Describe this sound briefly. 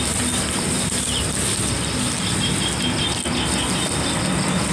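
A puppy and an adult dog play-wrestling on grass and gravel: rustling and scuffling with small scattered clicks, over a steady high trill of night insects.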